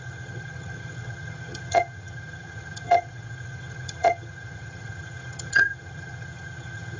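Computer mouse button clicked four times, about a second or so apart, each sharp click with a faint tick just before it, as points are placed one by one on a line being digitized. A steady low hum runs underneath.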